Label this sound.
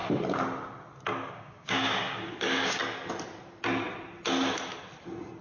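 mallet and chisel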